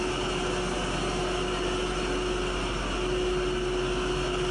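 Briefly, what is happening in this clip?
Steady hum of cider mill machinery running.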